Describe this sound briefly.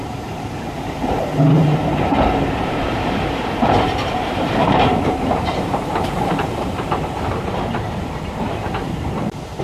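Railway carriage running on the line, heard from on board: a steady rumble with knocks and clanks from the wheels and couplings.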